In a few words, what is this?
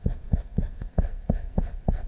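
colored pencil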